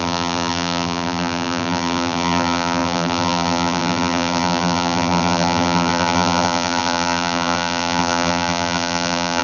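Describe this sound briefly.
Jet airliner engines approaching, a steady jet noise growing gradually louder, with high whining tones that waver up and down in pitch.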